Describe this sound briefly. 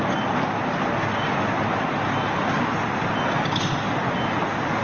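Steady road traffic noise: a constant wash of passing cars and trucks, with a few faint clicks.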